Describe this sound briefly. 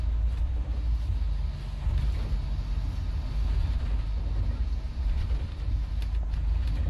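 Steady low rumble of a double-decker coach on the move, engine and road noise running without a break.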